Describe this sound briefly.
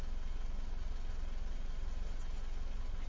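Mitsubishi Triton's turbodiesel engine idling steadily, a low even rumble heard from inside the cab, running at about 650 rpm.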